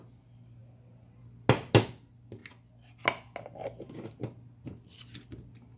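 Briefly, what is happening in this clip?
Jars being handled: a green plastic screw lid clicking as it is fitted onto a jar of almond butter, and the jars knocking down onto a hard cooktop surface.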